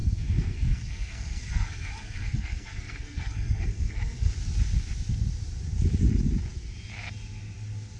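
Wind buffeting an action camera's microphone on a downhill ski run, an uneven low rumble, with the scrape of skis over groomed snow.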